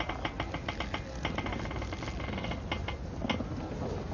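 Computer keyboard keys clicking in an irregular patter of many short taps, over a low steady room hum, with one sharper click at the very end.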